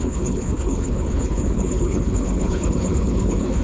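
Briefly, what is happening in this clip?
Alsthom diesel-electric locomotive approaching, its engine rumble building slowly and steadily louder. Crickets chirp constantly at a high pitch throughout.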